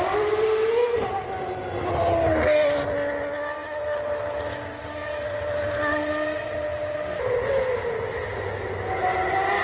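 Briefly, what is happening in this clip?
Red Bull RB8 Formula One car's 2.4-litre V8 engine at high revs, its pitch climbing and falling through gear changes.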